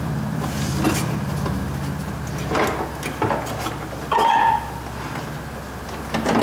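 Scattered knocks and clunks as hands handle a car door's inner panel and wiring harness. The loudest knock, with a short ring, comes about halfway through, over a steady low hum.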